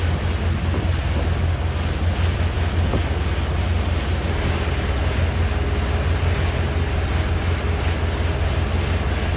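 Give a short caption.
Heavy wind buffeting the microphone on a moving boat, over the rushing of the churned-up wake water.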